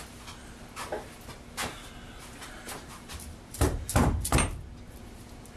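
A hand hammer striking the chuck of a Skil Model 731 rotary hammer, a quick run of about four sharp blows a little before two-thirds of the way in, knocking a part of the chuck loose so it can be removed. A couple of faint clicks of handling come earlier.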